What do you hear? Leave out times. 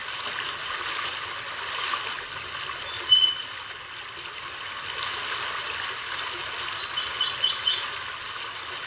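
Steady rushing of flowing water. Short clusters of high chirps break through it a few times.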